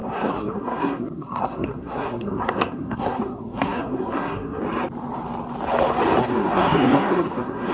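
Close-up eating of dry, crumbly white chunks: crisp crunches from biting, about two or three a second. They turn into denser, louder crunching and chewing about five and a half seconds in.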